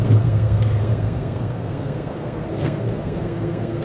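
Steady low hum of a busy exhibition hall, easing about a second in, with a couple of faint clicks as the Corvette Grand Sport's manual gear lever is moved through its gates.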